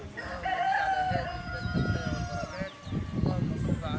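A rooster crowing once, a long call of about two seconds that holds nearly level in pitch and tails off slightly at the end.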